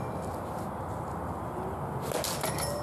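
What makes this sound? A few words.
baseball bat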